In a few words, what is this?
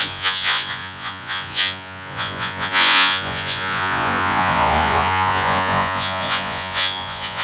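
handling noise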